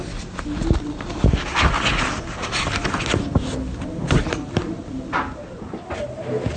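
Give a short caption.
Pages of a thick paperback book being flipped and riffled: a run of papery flicks and rustles.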